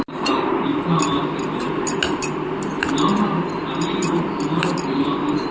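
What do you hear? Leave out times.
Metal spoon stirring flour and egg in a bowl.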